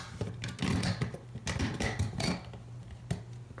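Plastic clicks and knocks of a fire-alarm heat detector head (FST-851R) being handled and twisted back onto its mounting base, a quick irregular string of sharp clicks with the loudest at the very start.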